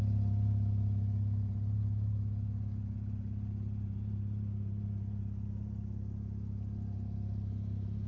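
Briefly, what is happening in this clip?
Porsche Cayman R's 3.4-litre flat-six engine idling steadily, a deep, even hum with no revs.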